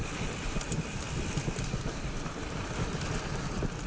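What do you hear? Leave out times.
Mountain bike tyres rolling over loose gravel and dirt, with wind rumbling on the action camera's microphone and a few brief rattles of the bike over bumps.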